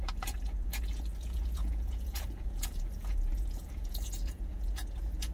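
Close-mic chewing with wet mouth clicks, and a wooden spoon clicking and scraping against a stainless-steel food container, over a steady low rumble.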